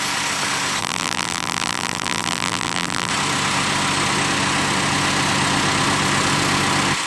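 Mobile crane's diesel engine running steadily at a low, even idle. The engine sound drops away sharply near the end.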